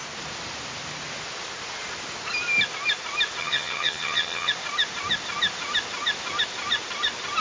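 Steady rushing outdoor noise; about a third of the way in, a rapid, evenly spaced series of short high chirping notes begins, about three a second, and runs on over it.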